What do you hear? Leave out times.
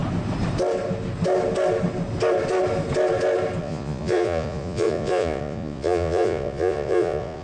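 Taiwan Railway CK124, a C12-class 2-6-2T steam tank locomotive, sounding its steam whistle in four pairs of short toots over the low rumble and sharp beats of the engine working past.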